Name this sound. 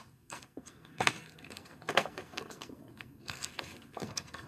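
plastic packaging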